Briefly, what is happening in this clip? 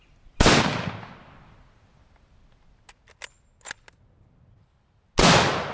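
Mauser Kar98k bolt-action rifle (7.92×57mm).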